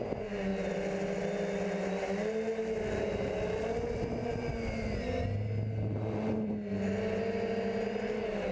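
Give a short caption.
DJI F450 quadcopter's brushless motors and propellers buzzing steadily, heard from the camera mounted on the airframe.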